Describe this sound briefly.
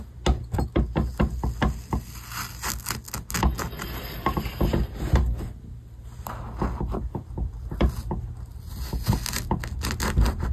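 Green kinetic sand pressed down with fingertips inside metal cookie cutters, with small cutters pushed into the packed sand: a close run of soft crunching and crackling clicks.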